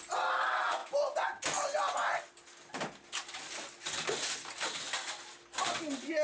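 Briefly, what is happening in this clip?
A man shouting in fits, with many sharp knocks and crashes of things being hit in between, in a small room.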